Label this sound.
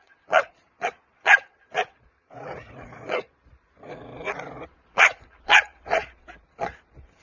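dog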